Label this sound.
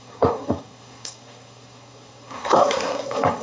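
object handling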